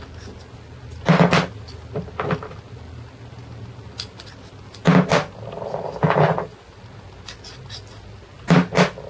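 A steel bolt coilgun projectile is dropped three times through an infrared optical trigger. Each drop lands with a sharp double clack, and quieter handling noise follows about a second later.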